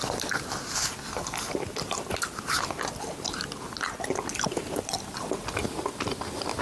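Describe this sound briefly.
Close-miked eating of cotton candy: a dense, irregular run of sharp crackling clicks and mouth smacks as the spun sugar is bitten and chewed, with the floss pulled apart by hand.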